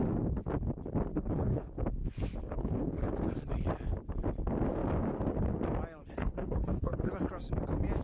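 Strong wind buffeting the camera microphone in gusts, with a deep, unbroken rumble that dips briefly about six seconds in.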